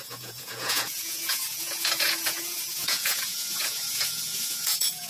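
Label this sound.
gas torch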